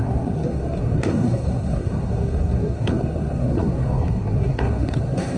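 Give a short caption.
Water at a rolling boil in a pan around a large sea snail.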